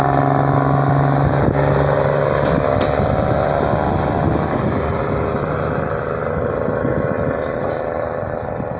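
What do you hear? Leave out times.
Y2 (IC3-type) diesel multiple unit pulling away from a station stop: its diesel engines run under load.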